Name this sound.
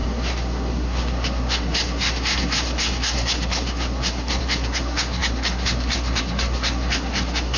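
puffer bottle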